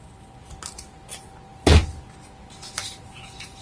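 Scissors snipping paper in a few short, quiet cuts, with one sharper, louder snip or click about two seconds in, then soft handling of paper pieces.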